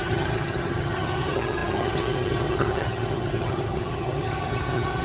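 Parrot Bebop quadcopter's four electric motors and propellers whining steadily in flight, a hum of several stacked tones whose pitch steps up slightly about one and a half seconds in.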